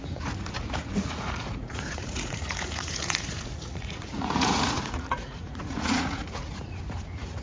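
Gravel and small rocks rattling inside a plastic coolant expansion tank as it is shaken with water and detergent, scouring debris off its walls, with dirty water pouring out of the tank part way through.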